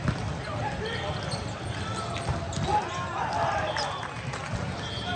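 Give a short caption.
Volleyball rally sounds: players shouting calls over sharp slaps of the ball being hit and balls bouncing on the hard court, with a few loud single hits standing out. Crowd and play from other courts run underneath, all echoing in a large hall.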